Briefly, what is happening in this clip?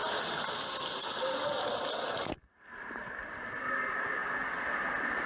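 Water pouring and splashing from a splash-pad fountain pillar close by, a steady hiss.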